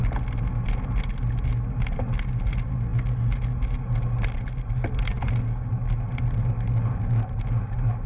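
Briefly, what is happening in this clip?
Wind rushing over the microphone of a bicycle-mounted camera riding at race speed, with a steady low road rumble and frequent small rattles and clicks from bumps in the pavement.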